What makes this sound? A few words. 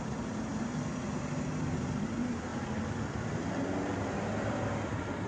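vehicle noise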